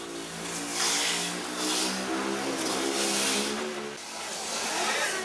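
A motor vehicle's engine revving, its pitch stepping up and down over a rushing noise, falling away about three and a half seconds in.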